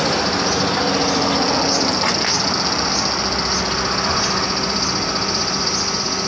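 Steady high-pitched drone of insects calling outdoors, with a faint pulsing on top, and a light click just under two seconds in.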